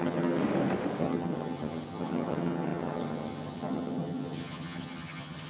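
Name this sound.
thunderstorm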